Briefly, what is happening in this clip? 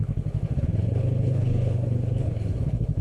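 Yamaha YZF-R3's 321 cc parallel-twin engine through an Akrapovic carbon slip-on exhaust, running with an even, pulsing beat.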